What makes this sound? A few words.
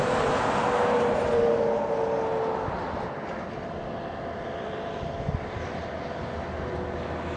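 road traffic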